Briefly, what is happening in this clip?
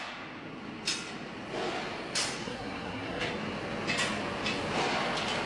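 Steady industrial din of galvanizing-plant machinery.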